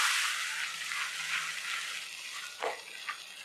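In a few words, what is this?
frying food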